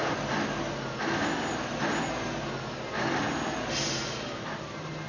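Heavy trucks: a steady low engine hum with four or five short hissing surges of air, typical of truck air brakes releasing.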